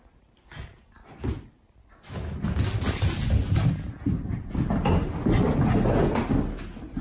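A terrier and a kitten scrambling and chasing across a wooden floor and onto a sofa: two soft knocks about half a second in, then continuous scuffling, paw skids and thumps.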